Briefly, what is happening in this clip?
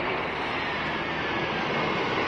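Airbus A321 jet engines passing close on final approach and flare.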